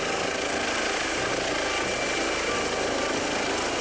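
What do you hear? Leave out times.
Eurocopter EC135 helicopter lifting off: loud, steady rotor and turbine noise with a thin, high, steady whine.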